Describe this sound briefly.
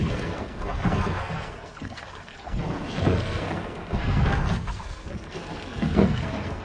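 Water rushing and splashing along a rowing shell's hull.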